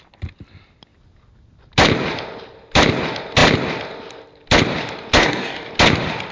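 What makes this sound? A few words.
rifle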